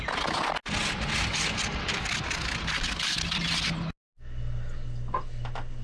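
Quick, irregular scraping strokes of a hand tool working wood, with a brief break about half a second in. After a cut about four seconds in, this gives way to a low steady hum with a few faint clicks.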